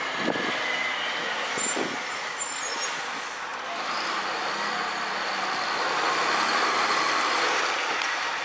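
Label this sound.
garbage truck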